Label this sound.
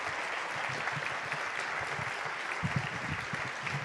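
audience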